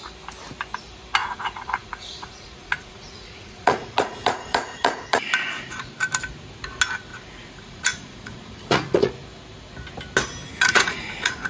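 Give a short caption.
Hand tools clinking and tapping against a scooter's rear clutch as a large socket and a clutch holder tool are fitted over the clutch nut.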